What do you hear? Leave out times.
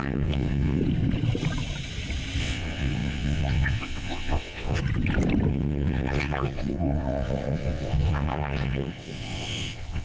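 Scuba regulator breathing heard underwater.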